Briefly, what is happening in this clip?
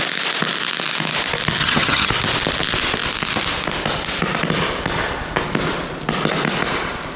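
A small consumer firework battery (cake) firing shot after shot with a dense, continuous hissing crackle.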